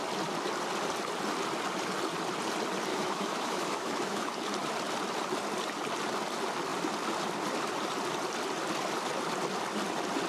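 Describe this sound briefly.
Shallow mountain river rushing and splashing over boulders in small cascades, a steady, unchanging water noise.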